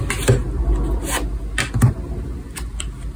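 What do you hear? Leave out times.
A deck of tarot cards shuffled and cut by hand, with irregular crisp snaps and slides of card edges against each other as cards are drawn from the deck and laid down.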